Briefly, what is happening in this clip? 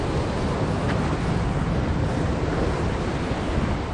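Ocean surf washing and breaking against a rock ledge, a steady rushing wash, with wind buffeting the microphone.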